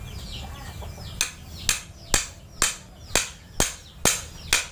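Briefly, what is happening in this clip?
A small hammer striking the back of a machete blade to drive it down and split a thick woody stem cutting lengthwise.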